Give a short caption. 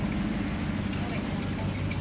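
Steady low exhaust drone of a 1979 Lincoln Continental Mark V's V8 running in traffic, loud through a real bad muffler.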